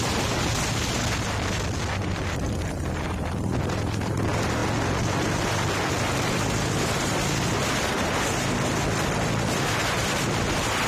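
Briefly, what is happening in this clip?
Harley-Davidson motorcycle engine running at a steady cruising pace, heavily overlaid by wind rushing over the microphone.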